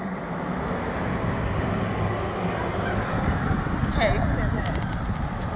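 Steady rushing wind noise on the microphone of the onboard camera of a Slingshot reverse-bungee ride capsule as it hangs and sways in the air.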